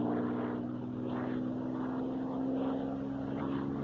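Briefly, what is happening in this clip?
Spitfire's V12 piston aero engine droning in flight.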